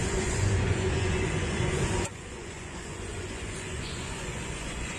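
Steady outdoor street background noise, a hiss-like hum with no distinct events. It drops suddenly in level a little over two seconds in, then runs on more quietly.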